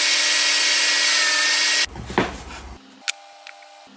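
SawStop table saw running, its blade spinning with a steady hiss, then cut off abruptly about two seconds in. A short sweeping sound follows, then faint clicks of wooden frame pieces being set down.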